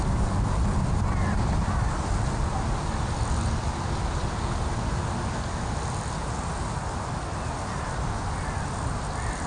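Outdoor ambience: a steady low rumble with a few faint, short bird calls, about a second in and again near the end.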